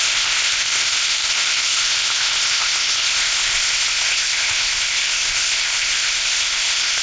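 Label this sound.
frying oil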